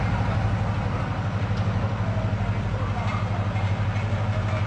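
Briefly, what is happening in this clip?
Road-works machinery running steadily: a loud, low engine-like drone with a fast, even pulse.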